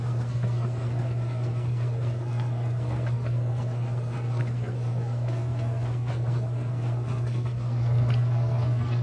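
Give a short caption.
Electrolux LAI17 17 kg top-load washing machine agitating a load of towels: a steady hum from the machine under rhythmic swishing and sloshing of the wet wash.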